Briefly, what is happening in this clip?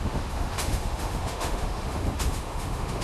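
Passenger train running along the track, heard from an open carriage window: a steady low rumble of wheels on rail, with irregular sharp clicks as the wheels pass over rail joints.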